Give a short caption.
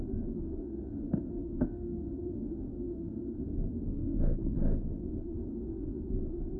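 Steady low rumble of wind and road noise on a riding bicycle's camera microphone, muffled with little treble, broken by a few sharp knocks from bumps in the road.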